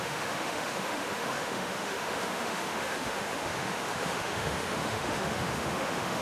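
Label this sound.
creek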